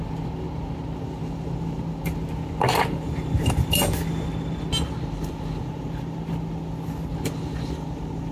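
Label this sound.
hand tools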